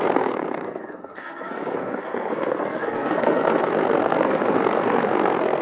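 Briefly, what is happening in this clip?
Electric motor and propeller of an FMS Ranger RC plane running, heard from the camera on board as a loud rushing whine.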